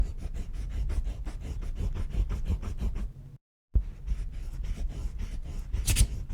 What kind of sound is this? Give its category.
Sound effects > Objects / House appliances